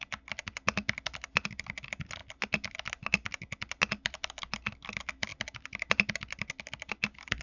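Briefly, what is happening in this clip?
Typing on a VortexSeries GT6 hot-swap mechanical keyboard with Otemu switches, a fast stream of key clicks and clacks.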